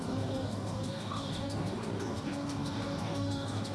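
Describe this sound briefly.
Outdoor ambience of swallows and house martins twittering in short chirps over a steady low engine drone from distant traffic or aircraft. Through it runs the fast, even ticking of a garden sprinkler.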